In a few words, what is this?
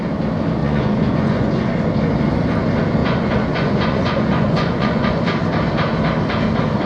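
ship engine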